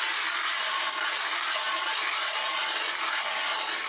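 Hand-cranked ice auger boring into lake ice: its steel blades cutting the ice with a steady grinding scrape.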